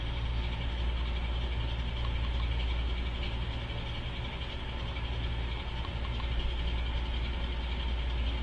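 A steady low hum with an even hiss, unchanging throughout: background machine or electrical noise in the room.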